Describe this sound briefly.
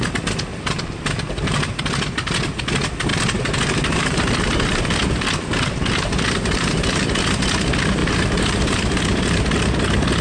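The twin Wright R-2600 radial engines of a North American B-25 Mitchell idling just after a cold start.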